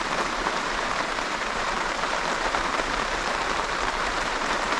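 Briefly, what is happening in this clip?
Steady rain falling, heard from beneath a fabric awning: an even, unbroken hiss.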